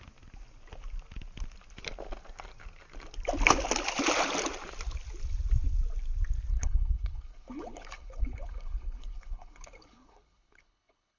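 A large hooked fish splashing and thrashing in shallow water at the bank, with the loudest splash about three and a half seconds in and smaller sloshes around it. A low rumble is underneath, and the sound cuts off suddenly near the end.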